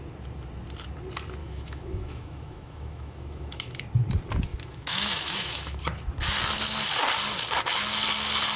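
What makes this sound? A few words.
electric screwdriver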